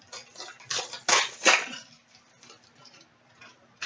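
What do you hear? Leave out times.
Hockey trading cards being sorted by hand: cards flicked and slid against one another and set down, giving soft irregular clicks and ticks, with a few short rustling swishes. A faint steady hum runs underneath.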